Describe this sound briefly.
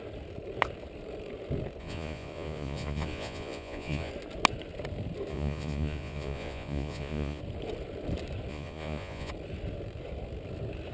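Mountain bike rolling along a dirt trail.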